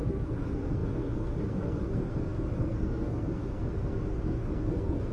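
Amtrak passenger train heard from inside the coach while moving: a steady low rumble of wheels on rail as it crosses a steel truss bridge.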